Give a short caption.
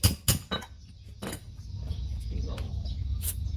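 Hand work on parts of a 24-volt truck alternator: tools and metal parts clicking and knocking.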